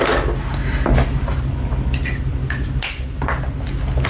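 Plastic shrink-wrap being handled and pulled off a long cardboard box: crinkling and rustling, with a dull knock about a second in and a few sharp clicks around two and a half seconds in.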